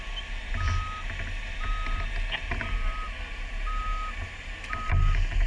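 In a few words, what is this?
vehicle alarm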